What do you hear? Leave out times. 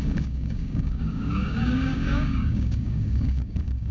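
BMW M3 E92's twin-turbocharged V8 heard from inside the stripped, roll-caged cabin, revs rising and falling as the car is driven hard through a stage.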